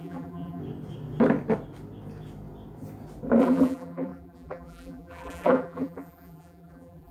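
Three loud wooden-sounding knocks about two seconds apart, with smaller bumps between them: a chair being moved at a dining table and sat in.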